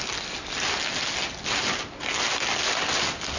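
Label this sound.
plastic bag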